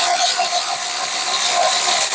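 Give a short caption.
Cordless electric ratchet with a 19 mm socket running steadily, spinning out a rear brake caliper bracket bolt.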